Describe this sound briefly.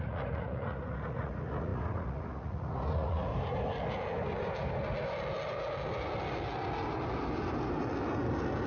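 Aircraft engine noise as a plane flies past, loud and continuous.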